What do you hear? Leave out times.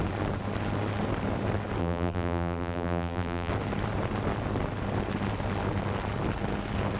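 Quadcopter drone's propellers and motors running steadily in flight, a loud even hum with a thin high motor whine, heard through the onboard camera's microphone along with wind noise.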